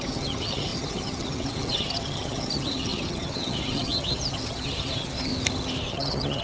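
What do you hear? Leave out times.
Small songbirds singing and chirping continuously, many quick overlapping chirps and trills, over a steady low hum.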